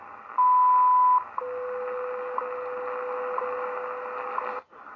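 A shortwave time-signal broadcast on 15 MHz, in WWV's format, heard through the Tecsun PL-330's speaker over static hiss. It opens with a loud, high 1 kHz minute tone lasting under a second, then a steady lower 500 Hz tone with a short tick every second. The signal cuts off abruptly near the end as the radio's scan steps to the next frequency.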